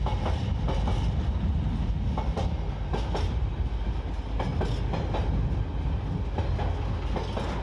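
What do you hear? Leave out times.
Container freight train's wagons rolling past close by: a steady rumble with repeated clacks of the wheels over the rail joints.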